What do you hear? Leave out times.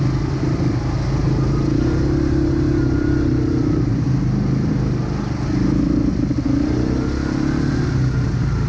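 Dirt bike engine running as the bike rides along a dirt trail.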